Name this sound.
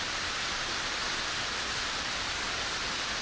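rain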